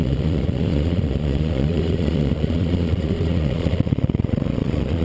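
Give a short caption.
Racing lawn tractor engine running hard at high revs, heard up close from the driver's seat.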